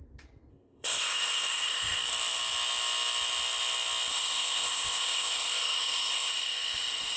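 Gentex GX-100-1A smoke detectors' Edwards electromechanical vibratory horns sounding on test: a loud, steady low buzz with a harsh, rich edge, starting about half a second in after a few faint clicks from the test knobs. The buzz thickens a second or so later, as if a second horn joins, and thins again near the end.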